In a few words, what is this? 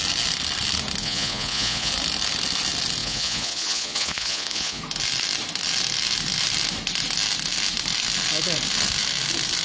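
welding arc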